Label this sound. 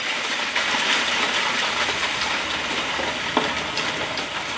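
wrecking ball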